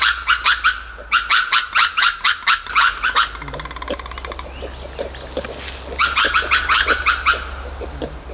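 Ring-tailed lemurs giving alarm calls: three runs of quick, sharp yapping barks, about eight a second, with short pauses between the runs. This is the warning call that tells the rest of the group something alarming has been seen.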